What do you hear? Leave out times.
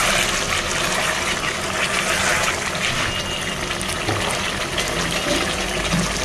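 Beef and potato curry simmering in a pot, a soft steady bubbling hiss.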